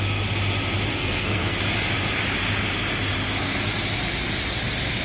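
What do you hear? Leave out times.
Northern diesel multiple unit pulling away from the platform: a steady low engine hum with a rushing noise over it, both slowly fading as the train draws off.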